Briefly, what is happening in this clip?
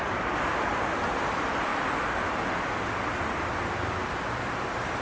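Road traffic on a busy city street: a steady rush of passing cars, swelling and fading as vehicles go by.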